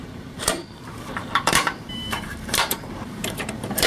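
Toggle switches and push-buttons on Unitra hi-fi amplifier front panels being switched, about half a dozen sharp mechanical clicks at irregular intervals.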